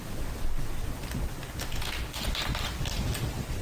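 A quick run of faint computer keyboard key clicks, bunched between about two and three and a half seconds in, over quiet room tone.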